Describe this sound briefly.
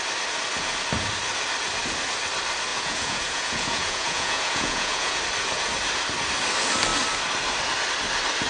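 Steady radio static hissing from a PSB-7 spirit box sweeping through radio stations, with faint clicks now and then.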